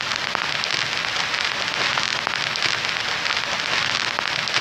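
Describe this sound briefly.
Vinyl record crackle sample played on its own as an ambient noise layer for a phonk beat.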